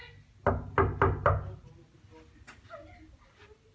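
Four quick knuckle knocks on a hotel room door, starting a little over half a second in and spread over about a second.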